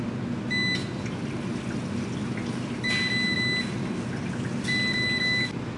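Top-loading washing machine's control panel beeping three times, a short beep about a second in and then two longer beeps, as its buttons are pressed, over a steady rush of water.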